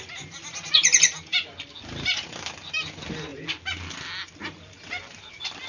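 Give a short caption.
Zebra finches and society finches calling: a run of short chirps.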